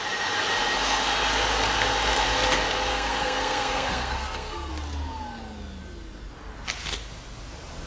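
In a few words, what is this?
motor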